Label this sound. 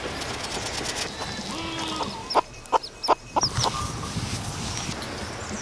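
sieve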